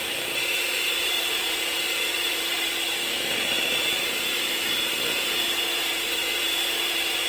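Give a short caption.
Clikon electric hand mixer running steadily, a constant motor whine with its beaters whisking a milk-and-cream ice cream mixture in a plastic basin until it nearly turns frothy.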